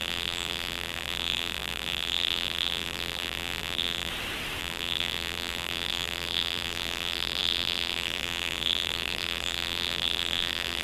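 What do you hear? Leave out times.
Forest songbirds chirping and singing, many short high notes over a steady background hiss, as picked up by a nest webcam's microphone.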